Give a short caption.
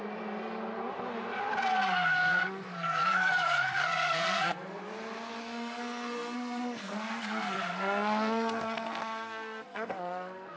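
Nissan Silvia S15 drifting.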